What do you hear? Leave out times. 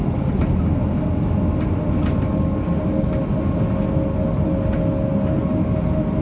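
Ride inside a BKM 321 trolleybus under way.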